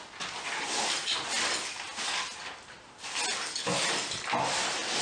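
Scrubbing: a run of rough, irregular strokes of a cloth or brush on a surface, with a short lull near the middle.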